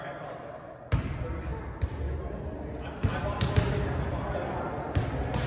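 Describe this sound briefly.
Volleyball rally in a gymnasium.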